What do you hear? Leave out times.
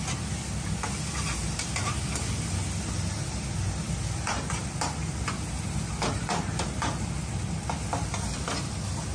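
Chopped onion, tomato and dried chillies sizzling in oil in a pan while a slotted spoon stirs them, scraping and knocking against the pan.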